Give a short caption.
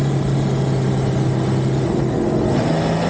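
Motorcycle engine pulling away and riding on.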